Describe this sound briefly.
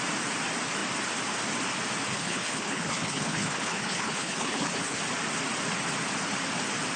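Steady rain falling.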